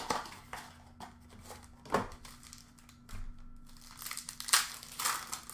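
Plastic wrapper of a hockey trading-card pack crinkling and tearing as it is handled and ripped open by hand. It comes in irregular crackly bursts, the loudest about three quarters of the way through.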